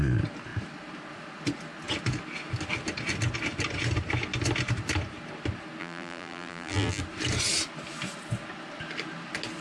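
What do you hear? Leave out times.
Scattered small clicks and taps of hands handling the plastic parts and small screws of an OO-gauge model railway coach.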